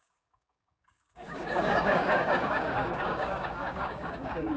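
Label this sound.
crowd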